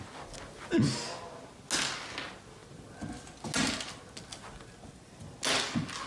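Sharp knocks about every two seconds, with a duller thump about half a second in, from cats playing: the clatter and landings of active cat play.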